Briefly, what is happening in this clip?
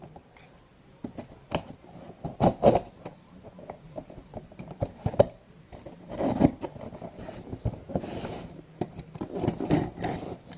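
A utility knife blade slicing and scraping along packing tape on a cardboard box, with the tape tearing and peeling off the cardboard and the box being shifted between cuts. Irregular scratchy strokes with a few sharper clicks.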